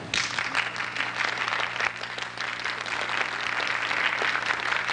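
Audience applause in a school auditorium, starting about a third of a second in and going on steadily, with a faint low hum underneath.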